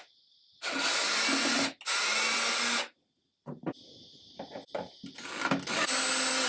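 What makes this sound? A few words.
cordless drill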